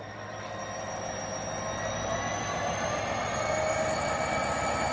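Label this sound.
train horn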